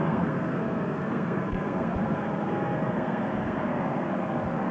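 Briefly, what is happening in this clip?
Fresh Breeze Monster paramotor engine and propeller running steadily in flight, under a rush of wind.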